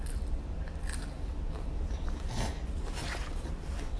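A child chewing and biting into curly fries, with a few short, soft crunches spread through the chewing.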